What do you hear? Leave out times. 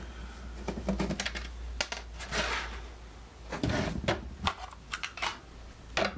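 Screwdriver and hands working on a Lenoxx Sound BP-103 boombox cabinet as its screws are taken out: irregular small clicks, taps and rattles.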